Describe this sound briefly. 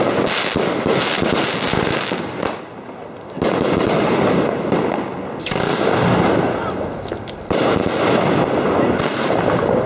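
Original Fireworks Zena Event 3 firework cake firing a rapid, continuous series of shots as its tubes launch comets that burst overhead.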